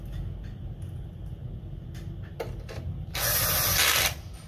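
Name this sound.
electric screwdriver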